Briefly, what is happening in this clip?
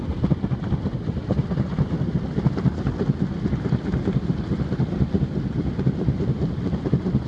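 Wind buffeting the microphone: a steady low rumble that flutters rapidly in loudness.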